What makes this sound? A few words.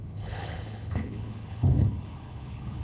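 breathing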